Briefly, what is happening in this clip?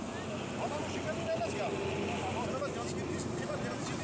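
Scattered distant voices of players and onlookers calling out over a steady low rumble of wind on the microphone.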